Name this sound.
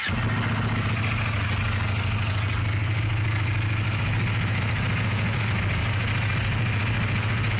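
motorcycle engine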